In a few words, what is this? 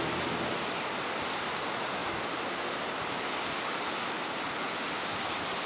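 waterfall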